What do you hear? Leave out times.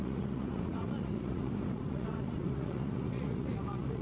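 Small single-engine propeller plane's engine and propeller running steadily at high power through the takeoff roll and climb, a constant drone with a low hum, heard from outside the cabin under the wing.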